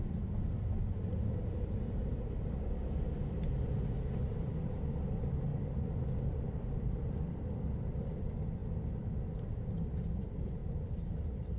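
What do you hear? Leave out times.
Car cabin noise while driving: a steady low rumble of engine and tyres on the road, with scattered light rattling clicks.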